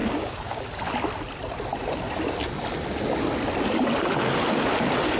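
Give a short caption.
Seawater sloshing against a stone seawall, swelling and fading in slow surges, with a few small clicks and knocks here and there.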